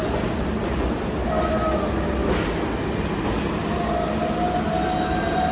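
An R188 subway train moving on the rails. There is a steady low rumble, and thin wheel-squeal tones come and go above it, one held and rising slightly near the end.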